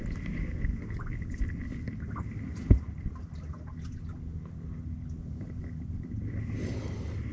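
Light clicks and knocks from handling a weathered wooden companionway door, with one sharp knock about two and a half seconds in, over a low steady rumble.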